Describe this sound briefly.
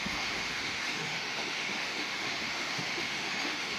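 Steady forest ambience at night: an even hiss.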